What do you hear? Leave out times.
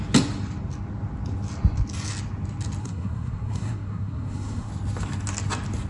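A few light clicks and knocks as a CNC controller board and its limit-switch wire are handled on a table, over a steady low hum.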